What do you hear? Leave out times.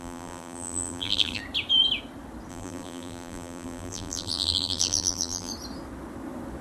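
European robin singing.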